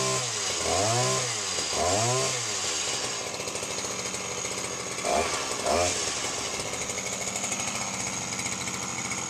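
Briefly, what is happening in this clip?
Small 34cc two-stroke engine of a long-reach multi-tool with the hedge trimmer attachment fitted, running steadily and revved in quick throttle blips.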